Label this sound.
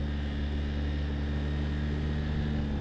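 ATV engine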